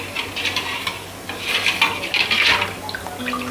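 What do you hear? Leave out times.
Liquid swishing and sloshing in irregular strokes as a plastic ladle stirs lemon-sugar water in a metal pot.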